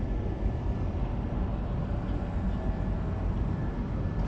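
Street ambience: a steady low rumble of passing road traffic.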